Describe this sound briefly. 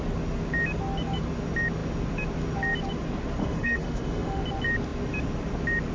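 Patient heart-monitor beeping.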